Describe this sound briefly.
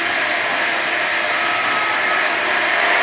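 Multi-blade rip saw running and cutting through a wood slab fed in by its belt rollers: a loud, steady sawing noise.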